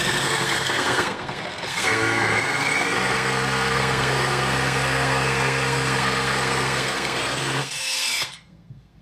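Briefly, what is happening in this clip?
Makita cordless drill spinning a spruce strip through the serrated jaws of a bench vise, the jaws scraping the wood round into a dowel.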